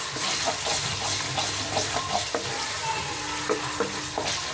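Thick masala sizzling in a non-stick kadai as a spatula stirs and scrapes through it, with scattered light clicks of the spatula against the pan.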